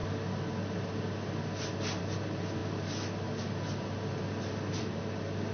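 Pork frying in oil in a lidded frying pan on low heat: a steady low hiss and hum with a handful of brief sizzling spits.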